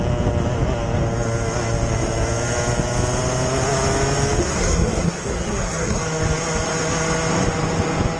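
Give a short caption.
Racing kart engine heard from onboard at full race pace, its revs climbing on the straights and dropping into the corners several times over.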